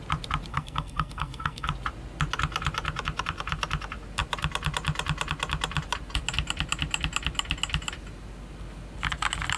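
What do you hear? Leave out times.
Typing on a shroud-modded CIY X77 mechanical keyboard with linear Gateron Milky Black switches and Idobao Black Sakura DSA keycaps: fast runs of keystroke clacks broken by short pauses.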